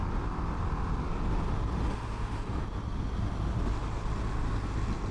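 Single-cylinder Suzuki motorcycle engine running steadily at cruising speed, mixed with wind and road noise.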